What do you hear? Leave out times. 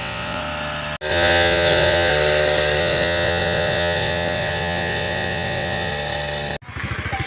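Small two-stroke engine of a backpack power sprayer running steadily at high speed.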